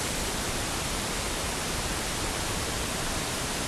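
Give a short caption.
Steady, even hiss of background noise with nothing else standing out.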